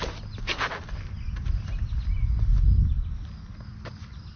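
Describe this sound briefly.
Steady wind rumble on the microphone outdoors, with footsteps and scattered clicks and knocks from players moving around a concrete tee pad.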